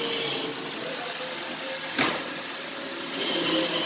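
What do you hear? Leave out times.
A motorised workshop tool running, starting abruptly.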